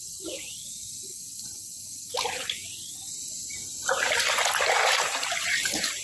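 Water sloshing and splashing in a shallow stream as a cooking pot is rinsed and a person wades out through the water, over the steady sound of the stream flowing. Two sharp splashes or knocks come about two seconds in, then a louder stretch of splashing about three and a half to five seconds in.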